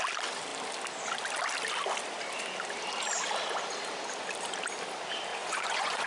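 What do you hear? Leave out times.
Small waves lapping and splashing against a shoreline, with irregular splashes.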